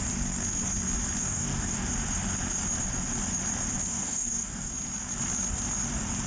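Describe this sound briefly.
Rescue helicopter running on the ground: a steady rushing noise with a low rumble and a constant high-pitched whine.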